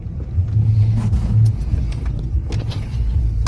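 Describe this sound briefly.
Pickup truck engine heard from inside the cab, running under load as the truck struggles up a snowy, slushy driveway.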